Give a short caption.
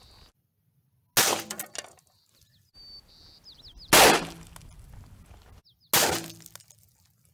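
.357 Magnum rounds fired from a Ruger GP100 revolver.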